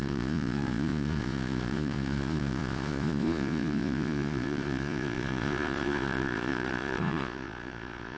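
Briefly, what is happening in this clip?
Train running along the track: a steady noise of wheels on rails and the moving train.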